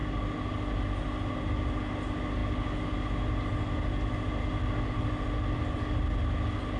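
Steady mechanical hum of cooling fans with several constant tones and no change throughout; the flashing LED strobe makes no sound of its own.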